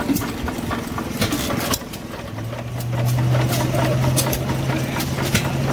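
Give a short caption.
1929 Jaeger Hercules Model S hit-and-miss gas engine running, with many irregular sharp clicks from its valve gear and igniter.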